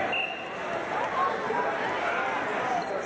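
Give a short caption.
Coaches and spectators shouting in a gymnasium during a youth wrestling bout.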